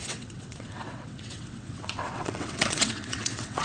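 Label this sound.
snack wrapper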